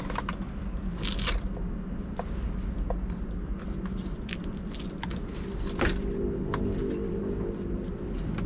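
Small clicks and scrapes of a metal detector's headphone cable and plastic fittings being handled, with one sharper click about two thirds of the way through. A steady low hum runs underneath.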